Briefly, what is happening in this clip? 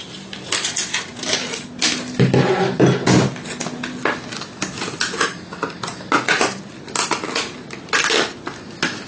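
A stiff clear plastic blister pack holding a laptop memory stick being cut open with scissors and pried apart. It gives irregular sharp clicks, snaps and crackles of the plastic.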